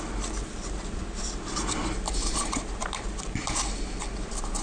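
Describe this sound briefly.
Hands working the plastic monitor-mount clip of an Elgato Facecam MK.2 webcam, tilting its hinge and loosening it. The sound is soft scraping and rubbing with scattered small clicks.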